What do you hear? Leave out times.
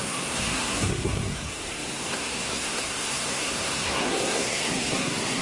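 Abrasive-drum belt sanding machine running in a sheet-metal workshop, finishing stainless steel sink blanks: a loud steady noise with a faint whine.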